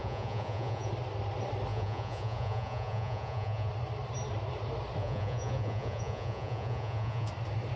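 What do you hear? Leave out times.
Passenger train running, heard from inside the coach as a steady low rumble with hiss.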